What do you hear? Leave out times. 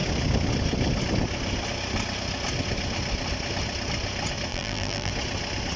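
Diesel engine of a farm machine running steadily.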